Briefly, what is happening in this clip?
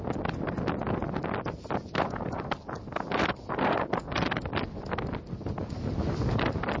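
Wind buffeting a phone's microphone: a loud, rough rumble that swells and drops in gusts, with short crackles throughout.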